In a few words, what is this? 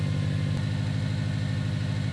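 car engine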